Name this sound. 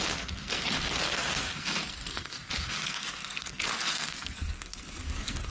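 leaf litter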